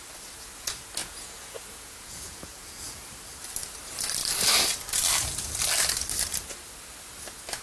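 Foil wrapper of a trading card pack torn open and crinkled, in a burst of tearing that starts about three and a half seconds in and lasts some three seconds. A few faint clicks come before it.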